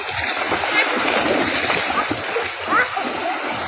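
Constant splashing of floodwater as people wade and run through it, with faint voices calling over it.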